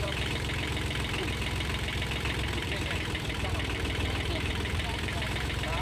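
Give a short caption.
Kubota B7001 garden tractor's small diesel engine idling steadily.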